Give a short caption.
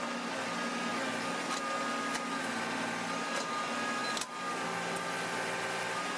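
Tractor diesel engine running under hydraulic load.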